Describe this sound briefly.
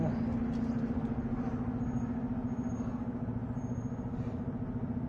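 A steady low mechanical hum.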